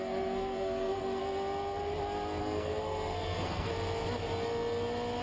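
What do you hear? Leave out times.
In-car sound of a 1960s Ford Mustang race car's engine at racing pace, its revs repeatedly climbing through the gears and falling back.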